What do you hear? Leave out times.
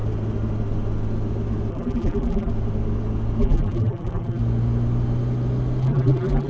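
Supercharged Honda S2000 four-cylinder engine pulling steadily under way, heard from the open cockpit with wind rush.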